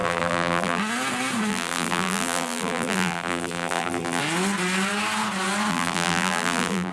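Drift car's engine revving up and down again and again over the screech of tyres sliding sideways through corners; the sound cuts off near the end.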